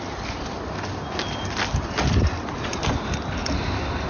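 A few faint, irregular clicks and knocks, with the sharpest two about halfway through and near the end.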